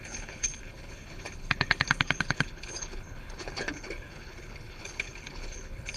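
A short burst of M2 .50-calibre heavy machine-gun fire, about ten rounds in a second, about one and a half seconds in. Another burst starts right at the end.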